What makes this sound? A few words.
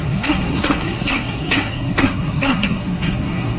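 hammer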